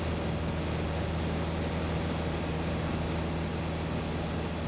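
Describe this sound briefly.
Cabin drone of a Piper Arrow's single piston engine and propeller in flight: a loud, steady hum that shifts slightly in tone a couple of times.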